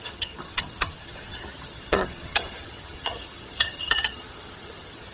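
Metal hand tools clinking and clanking: a wrench and bar being handled while barring over a seized engine by hand. About a dozen sharp metallic clinks with a short ring, loudest at the start and again about three and a half seconds in.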